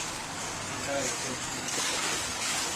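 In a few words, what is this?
plastic bag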